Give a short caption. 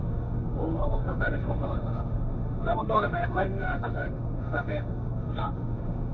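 Steady low drone of a Scania lorry's engine and tyres at motorway speed, heard from inside the cab. A voice talks over it at times.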